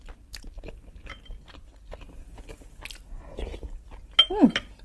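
Close-miked chewing of fried khinkali, with soft wet mouth clicks. Near the end a metal spoon clinks against the ceramic soup bowl, and there is a short loud slurp of mushroom cream soup that falls in pitch.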